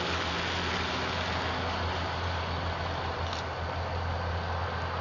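Diesel locomotive approaching from a distance, its engine a steady low drone with a rushing noise over it.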